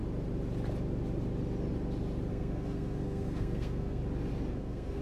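Steady low mechanical hum of a running motor, with a constant drone of several low tones.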